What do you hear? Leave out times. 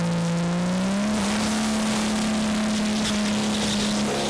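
Cummins diesel drag truck at full throttle.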